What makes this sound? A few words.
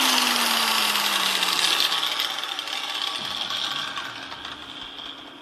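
angle grinder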